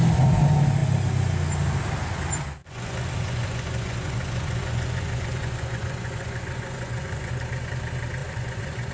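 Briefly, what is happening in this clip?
Mercedes-Benz C63 AMG Black Series' 6.2-litre V8 through an iPE aftermarket exhaust, heard from inside the cabin.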